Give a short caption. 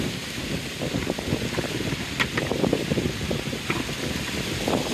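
Gusty wind rumbling on the microphone, with a few light clicks and rattles from a plastic bucket's handle as the bucket is carried.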